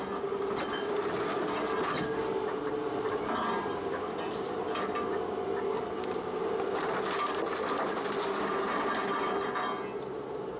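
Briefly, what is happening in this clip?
Off-road vehicle crawling along a rough, overgrown track: a steady engine drone under a constant clatter of crackling, rustling and scraping as branches and brush drag across the bodywork and the vehicle jolts over ruts.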